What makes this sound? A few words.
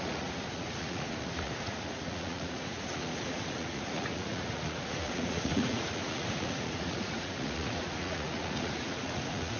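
ocean waves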